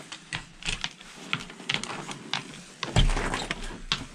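Handling and movement noise: a string of irregular clicks and taps, with a heavy low thump about three seconds in followed by a brief rumble.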